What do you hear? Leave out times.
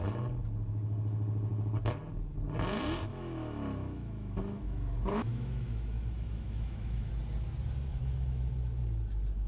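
Dodge Challenger SRT V8 engine idling.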